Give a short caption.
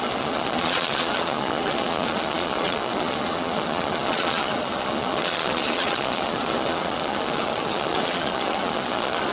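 Running noise of the Limited Express Sonic, an electric train, heard from inside a passenger car: a steady rumble of wheels on rail.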